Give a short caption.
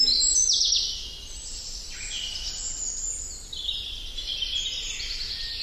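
Woodland birdsong: many birds singing at once.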